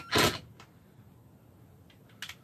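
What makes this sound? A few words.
cordless drill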